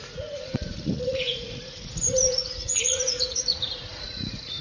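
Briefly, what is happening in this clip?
Many small birds chirping and calling throughout, over a steady low tone that breaks off and resumes.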